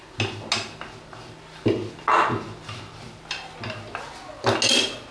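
Wooden rolling pin knocking and clattering on a marble countertop while rolling out samosa dough and being set down: a run of sharp knocks, the loudest about two seconds in and a quick cluster near the end.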